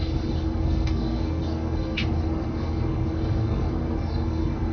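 Small birds chirping over and over in short falling notes, with one sharp click about two seconds in and a steady low hum underneath.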